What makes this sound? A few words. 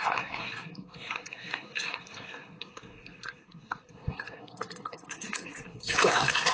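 fishing reel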